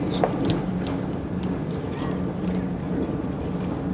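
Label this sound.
ambient noise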